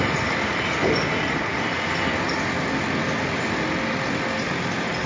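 Steady background rumble and hiss, with a brief soft knock about half a second in.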